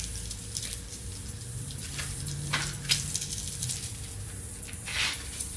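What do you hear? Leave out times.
Bacon sizzling on a Blackstone flat-top griddle, a steady hiss scattered with sharp pops and clicks.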